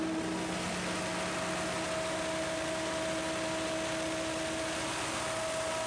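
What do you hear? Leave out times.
John Deere 4045 four-cylinder turbodiesel of a 129 kW generator set running at a constant speed, a steady drone with a few held tones.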